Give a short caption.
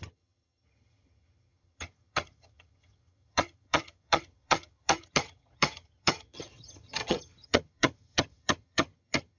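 Hammer driving nails through steel butt hinges into wooden planks.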